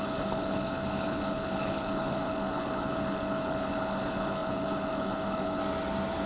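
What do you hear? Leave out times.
Steady electrical hum with a hiss under it, from the amateur radio station's gear.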